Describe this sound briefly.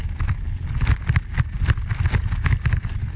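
Heavy wind rumble on the microphone from moving along a gravel trail, with a steady scatter of small clicks, crunches and rattles throughout.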